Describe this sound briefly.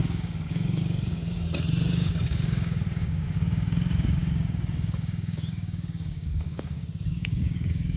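Small ATV engine running steadily, its level swelling and easing a little, with a few faint clicks.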